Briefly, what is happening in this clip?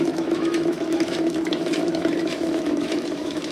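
Water from a hand pump pouring in a steady stream into a plastic jerrycan as it fills, a continuous splashing with a steady humming note.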